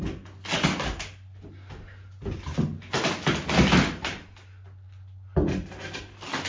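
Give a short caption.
Old timber floorboards being prised up with a steel crowbar: irregular clusters of thunks and knocks.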